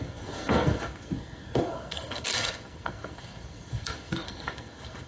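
A laptop being handled on a table: about five separate, short, quiet knocks and rustles as its lid is opened and the protective sheet inside is slid out.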